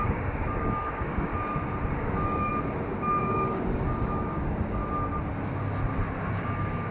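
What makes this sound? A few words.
backup alarm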